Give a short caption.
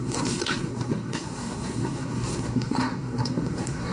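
Scissors cutting and scraping along packing tape on a long cardboard mailer box, with hands shifting the box: irregular clicks, snips and papery rustles.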